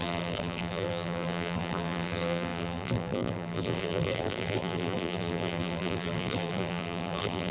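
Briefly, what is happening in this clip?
A screwdriver clicks and scrapes against the metal weatherproof cover of an outdoor receptacle as its screws are backed out, giving a few scattered sharp metallic clicks.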